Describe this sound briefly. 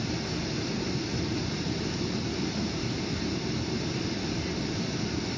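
Steady roar of a jet airliner's engines and rushing airflow heard inside the passenger cabin on final approach, wing flaps extended.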